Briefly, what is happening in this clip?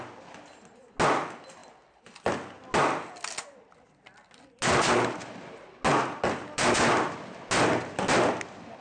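A long string of 12-gauge shotgun shots from a Mossberg 930 SPX, a gas-operated semi-automatic, each a sharp bang with a short ringing tail.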